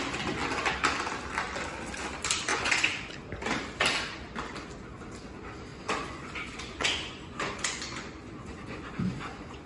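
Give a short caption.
A German Shepherd and a blue bay shepherd puppy play-fighting: irregular short bursts of dog whines and play noises, with the scuffle of paws on a tile floor.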